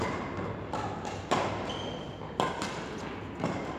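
Badminton rackets striking a shuttlecock in a rally: three sharp hits about a second apart, each followed by a short echo from the large hall.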